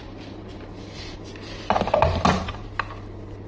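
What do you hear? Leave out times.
Irregular clicks, taps and knocks of hard plastic from a toy bus being handled, as the battery compartment cover on its underside is lifted off and pressed back into place.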